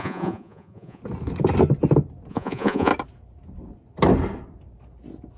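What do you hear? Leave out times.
Knocks, thuds and clatter of camp cookware being handled in a wooden slide-out kitchen drawer in the bed of a pickup truck: pots, cups and bottles are moved and set down.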